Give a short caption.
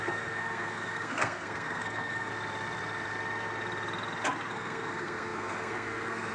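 Diesel engines of a Hitachi excavator and a dump truck running steadily while the truck's bed tips its load of soil.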